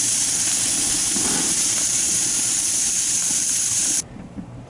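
Bacon-wrapped chicken thighs sizzling on the grate of a hot propane sear box, fat flaring up in the flames: a steady hiss that cuts off suddenly about three and a half seconds in. After that it is much quieter, with one sharp click about a second later.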